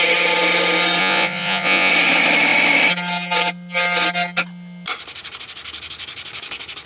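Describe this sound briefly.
Table-mounted Makita router cutting a brass plate with a small bit: a high, rasping cutting noise over a steady motor hum, broken by a few short gaps.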